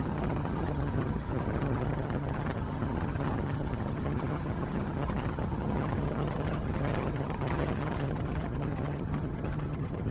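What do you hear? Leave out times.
Heavy wind buffeting the microphone over a quad bike's engine running steadily at speed on sand, with a constant low hum beneath the rush.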